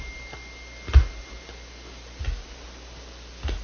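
Four light knocks a little over a second apart, as of objects set down on a tabletop, with a faint thin high tone through the first two seconds.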